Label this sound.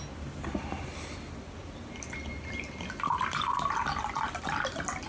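pouring water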